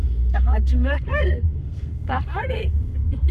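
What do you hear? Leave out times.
Steady low rumble of a car driving, heard from inside the vehicle, with high-pitched voices talking over it.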